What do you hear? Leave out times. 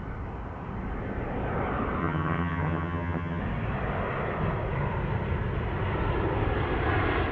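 Boeing 737-800 airliner on approach with its landing gear down, its CFM56 turbofan engines growing steadily louder as it closes in low overhead.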